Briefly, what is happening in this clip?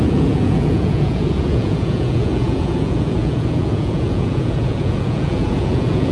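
Car wash air-dryer blowers running steadily, a loud even rush of air heard from inside the car's cabin.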